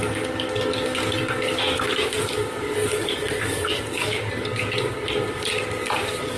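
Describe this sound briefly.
Hands swishing and squeezing soft mud in a basin of water: an irregular stream of small splashes, drips and wet crackles as the lumps crumble.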